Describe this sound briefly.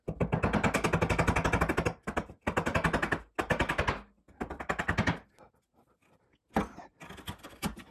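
Hand chisel paring waste from a pine dovetail joint.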